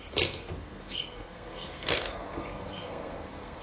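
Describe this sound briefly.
Hand ratchet wrench tightening a spoiler fixing screw with slow, gentle strokes.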